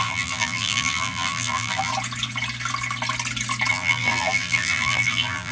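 Small water drips and trickles, irregular and continuous, over a steady low hum.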